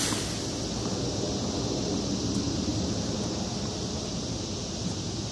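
Steady outdoor background noise with wind on the microphone, and a short rush of noise just after the start.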